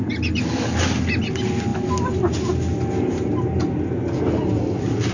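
Chickens clucking, with short high peeps scattered through the first couple of seconds.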